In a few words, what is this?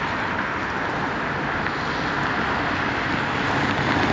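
vehicle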